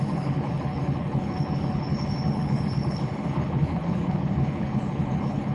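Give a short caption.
Cummins ISL9 diesel engine of a 2011 NABI 40-SFW transit bus heard on board, running with a steady drone.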